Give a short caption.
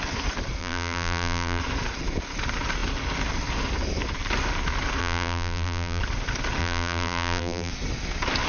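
Wind buffeting the camera microphone while a downhill mountain bike rolls fast over a loose dirt-and-gravel trail, its tyres crunching over stones and the bike rattling with frequent small knocks.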